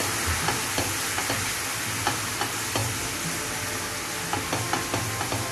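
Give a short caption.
Sugar caramel, thinned with a little water, sizzling and bubbling in a pan as it is stirred with a silicone spatula. There is a steady hiss.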